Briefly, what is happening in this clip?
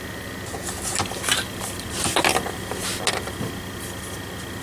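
Handling noise from hands fitting plastic water-line connectors and hoses onto a small electric water heater: scattered clicks, knocks and rattles of plastic parts, over a faint steady high whine.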